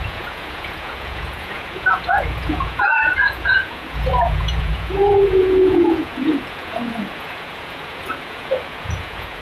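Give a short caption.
Steady rain hiss.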